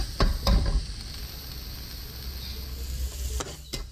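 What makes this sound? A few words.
stir-frying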